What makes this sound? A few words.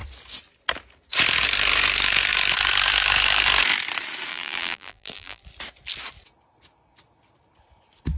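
power drill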